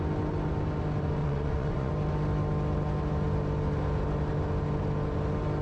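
Jet boat engine running at a steady speed while the boat moves along the river, a constant drone with no change in pitch.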